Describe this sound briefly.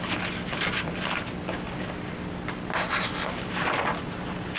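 Paper rustling as the pages, flaps and fold-outs of a handmade paper journal are handled and turned, with scattered soft clicks and taps, over a faint steady hum.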